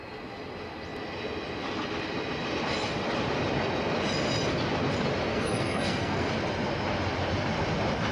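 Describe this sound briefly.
KiwiRail diesel freight train passing.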